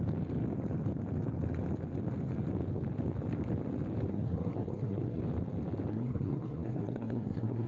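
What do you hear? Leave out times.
Flat rear tyre of a mountain bike rolling on pavement, the deflated tyre squashed flat under the rim, mixed with wind on the microphone.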